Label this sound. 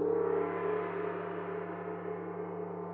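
gong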